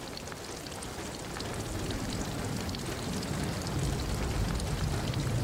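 Steady rain falling, with scattered small drop ticks. A low rumble swells gently underneath about two seconds in.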